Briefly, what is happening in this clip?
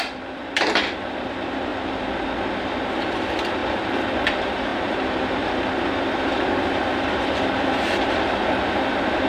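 Steady machine whirring with a faint high tone running through it, and occasional light clicks and taps of tools against metal.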